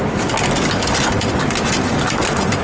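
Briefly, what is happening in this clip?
Winged corkscrew being twisted into a wine bottle's cork.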